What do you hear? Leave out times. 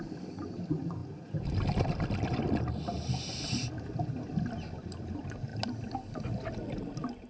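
Scuba diver breathing through a regulator underwater: a hiss on each inhale.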